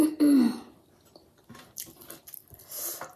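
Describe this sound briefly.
Close-up eating sounds of a person chewing and biting food eaten by hand: wet chewing and mouth smacks with some crunchy bites, plus the soft squish of fingers mixing curry on a metal plate.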